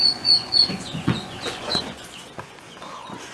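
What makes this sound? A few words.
marmot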